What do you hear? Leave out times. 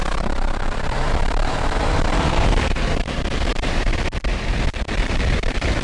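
Cars on the move: a loud, steady rumble of road and wind noise.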